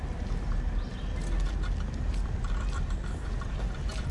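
Footsteps and stroller wheels on an asphalt path, under a steady low rumble of movement on the microphone.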